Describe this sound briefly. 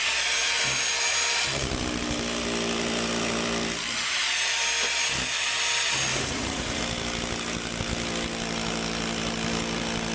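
Einhell hammer drill with a long masonry bit drilling out the mortar joints between bricks, running almost continuously with a steady high whine as it is worked along the joint.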